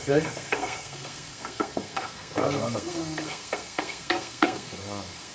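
Vegetables frying in a hot pan, stirred with a utensil that scrapes and knocks irregularly against the pan.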